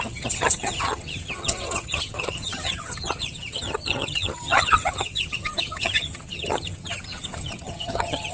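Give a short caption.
A flock of hens clucking softly while they peck grain off a stone, with many short taps from their beaks.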